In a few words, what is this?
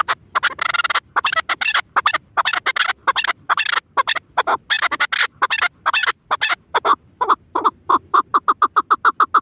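partridge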